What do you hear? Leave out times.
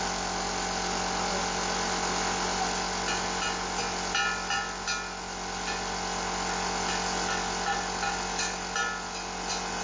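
Cheap Chinese CUT40 plasma cutter cutting through the steel wall of an argon bottle: a steady arc hiss.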